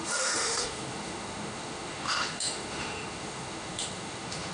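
A steel spoon scraping and clinking against a stainless steel bowl and plate while chaat is served out: one longer scrape about half a second in, then a few short clinks.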